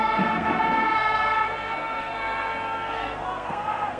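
Stadium crowd noise with a fan's horn sounding one long, steady note that fades out after about three and a half seconds.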